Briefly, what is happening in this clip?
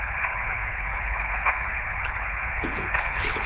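Elecraft KX2 transceiver receiving on a single-sideband voice frequency. Its speaker gives a steady hiss of band noise and no answering station, with a couple of faint clicks.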